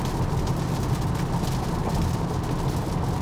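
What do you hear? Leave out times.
Steady low rumble of tyres on a wet highway from a 2023 Tesla Model Y, an electric car with no engine note, with the hiss of rain over it.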